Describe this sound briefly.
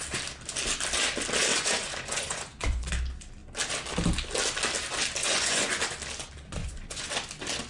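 Cellophane-wrapped trading card packs (Panini Prizm cello packs) being torn open and crinkled by hand, in irregular rustling bursts, with occasional dull knocks.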